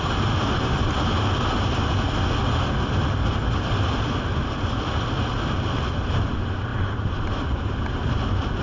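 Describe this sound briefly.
Steady wind rush buffeting the microphone of a Peugeot Metropolis 400 scooter riding along an open road, with the scooter's engine and tyres underneath.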